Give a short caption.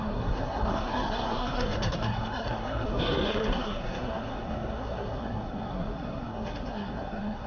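Road and engine noise of a vehicle driving, recorded by a dash cam inside the cab.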